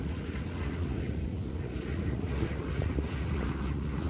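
Jet engines of a Delta airliner landing, heard at close range: a loud, steady rumbling noise that grows slightly louder as the plane passes and touches down.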